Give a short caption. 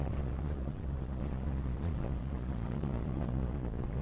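Steady wind buffeting on the microphone of a camera on a moving car, over the low rumble of the car driving along the road.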